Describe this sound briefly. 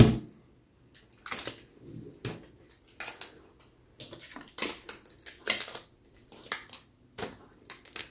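Oracle cards being handled and shuffled: irregular dry rustles and clicks.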